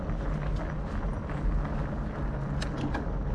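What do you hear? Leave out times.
Trek Farley 5 fat bike's knobby tyres humming as they roll, the hum sliding lower as the bike slows, over a steady low rumble, with a few small sharp ticks.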